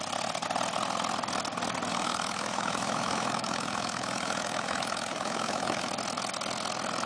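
P-51 Mustang's Merlin V-12 engine idling steadily right after start-up, a loud, even engine run.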